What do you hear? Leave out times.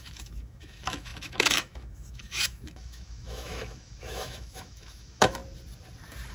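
A 3D-printed plastic crate handled in the fingers: irregular small clicks, taps and scraping of plastic.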